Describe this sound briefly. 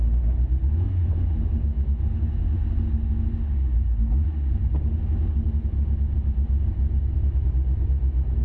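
Rally car engine running at low revs, heard from inside the cabin as the car creeps forward: a steady, deep rumble.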